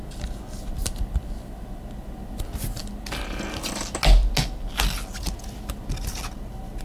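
Light handling noises on a tabletop: scattered small clicks and taps, a soft rustle about three seconds in, then a sharper knock just after, as trading cards and their packaging are handled.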